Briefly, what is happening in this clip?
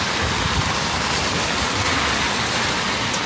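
Steady rain falling.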